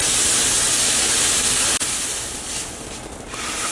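Pancake batter sizzling on a hot griddle greased with cooking spray, heard as a steady hiss. About two seconds in it drops suddenly to a softer hiss.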